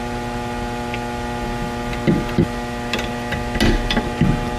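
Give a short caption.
Steady electrical mains hum, with scattered short metallic clicks from a ratcheting torque wrench and socket snugging the engine's crankcase bolts.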